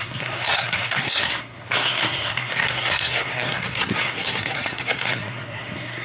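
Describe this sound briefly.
Kraft paper wrapping rustling and crinkling as steel press parts are unwrapped and handled, with sharp metal clinks.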